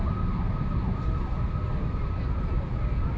Chiang Kai-Shek Memorial Hall Station - Road corner
Road corner, Traffic Sound, Birds
Sony PCM D50+ Soundman OKM II
27 April, ~14:00